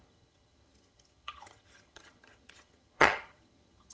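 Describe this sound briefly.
Small paint and ink bottles being handled on a wooden worktable: three sharp knocks and clicks.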